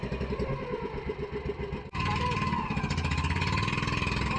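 Small fishing boat's engine running with a rapid, even putter; about two seconds in it cuts out for an instant and comes back suddenly louder and harsher.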